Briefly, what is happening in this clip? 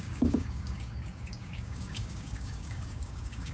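Raw catfish fillets being tossed by a gloved hand in seasoning inside a plastic ice chest: wet rubbing and fine, quick ticks of seasoning shaken from a can. Two short hollow knocks.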